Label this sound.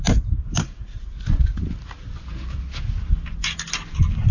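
mallet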